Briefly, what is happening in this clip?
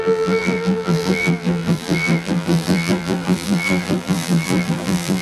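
DB class 64 steam tank locomotive 64 419 hauling its train, its exhaust chuffing in fast, even beats.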